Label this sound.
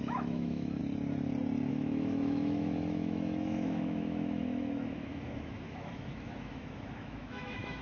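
vehicle engine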